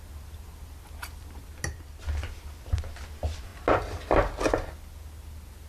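Metal springform pan set down on a table: one sharp knock about three and a half seconds in, followed by two lighter knocks and scrapes as it is settled, after a few faint clicks and handling sounds.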